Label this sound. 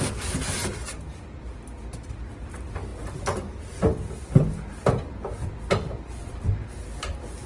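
scrubbing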